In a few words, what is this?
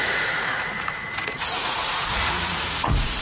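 car interior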